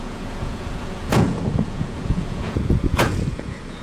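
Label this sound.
bird scarer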